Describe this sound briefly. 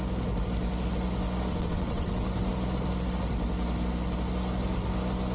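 Powered parachute trike's engine and propeller idling steadily as the engine warms up.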